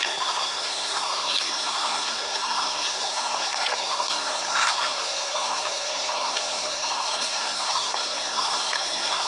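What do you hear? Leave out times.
Forest ambience.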